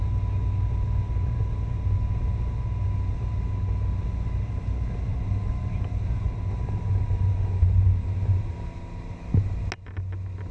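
Motorboat engine running steadily at speed while towing an inflatable tube, with the rush of the wake and wind behind it. About nine seconds in there is a sharp knock and the noise briefly drops.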